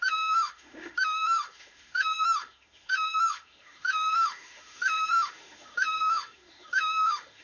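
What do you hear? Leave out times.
Great barbet calling.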